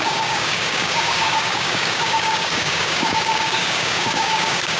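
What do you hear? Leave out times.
Steady rain falling, with scattered drop clicks.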